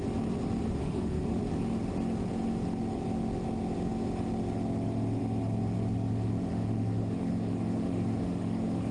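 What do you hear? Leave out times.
Kitfox light aircraft's engine and propeller running loud and steady during the takeoff run and climb-out, heard from inside the cockpit.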